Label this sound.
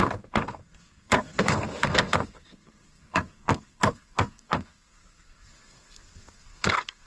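wood strikes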